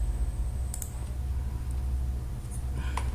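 Computer mouse clicking a few times, with a quick cluster of clicks near the end, over a steady low hum.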